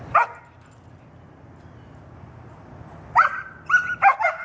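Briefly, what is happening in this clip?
Standard poodles barking in high-pitched barks at a squirrel up a tree.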